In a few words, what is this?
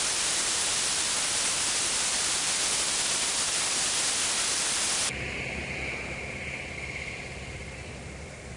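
static noise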